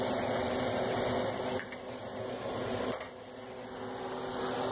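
Ground beef sizzling in a frying pan on the stovetop, a steady hiss with a faint hum under it. Two light knocks come about two and three seconds in; after the second the hiss drops, then builds back up.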